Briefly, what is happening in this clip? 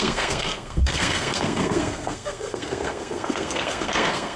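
Sheets of printed paper rustling and crinkling as they are handled, in bursts, with a few short knocks in between.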